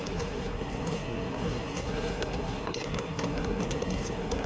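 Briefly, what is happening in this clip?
A steady machine hum with a constant mid-pitched tone.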